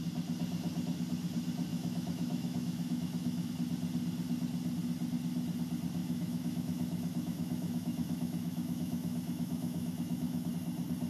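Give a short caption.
CNC gantry mill spindle running an eighth-inch two-flute end mill through aluminum at a steady pulsing hum, over the constant hiss of mist coolant spray.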